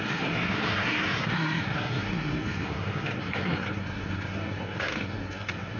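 Outdoor street ambience: a steady background of city noise with a low hum, broken by a few short knocks, the sharpest about five seconds in.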